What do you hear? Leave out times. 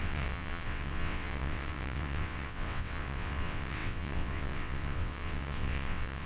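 Union Pacific 844, a 4-8-4 Northern steam locomotive, running at speed: a steady rushing sound with no separate exhaust beats.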